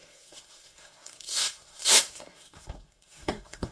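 Hook-and-loop (Velcro) strips on nylon cummerbunds being ripped apart by hand: a few short rips, the loudest about one and a half seconds in, with another longer rip near the end.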